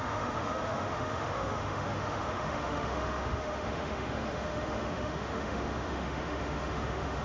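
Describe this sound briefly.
ScotRail HST Class 43 diesel power car running with a steady tone.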